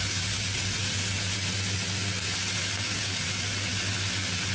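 Chopped vegetables sizzling in a non-stick wok as they are stir-fried, a steady frying hiss with a couple of faint spatula ticks, over a steady low hum.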